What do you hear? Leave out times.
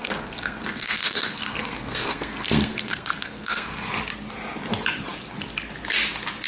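Close-up eating sounds: crab leg shells cracking and crunching, with biting, chewing and wet mouth sounds. A run of irregular sharp cracks.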